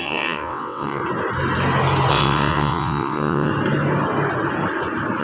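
Street traffic noise with a motor vehicle's engine humming close by, growing louder about one and a half seconds in and easing off a couple of seconds later.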